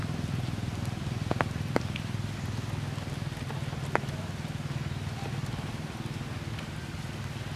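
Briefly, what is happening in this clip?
Steady low mechanical hum, like an engine running nearby, with a few sharp ticks scattered through it.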